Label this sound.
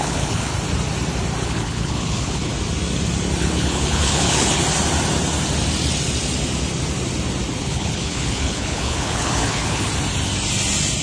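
engine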